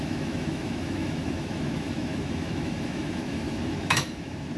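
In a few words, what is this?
machine hum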